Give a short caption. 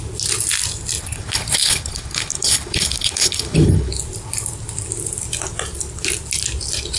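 Crispy KFC fried chicken being torn apart by hand and chewed.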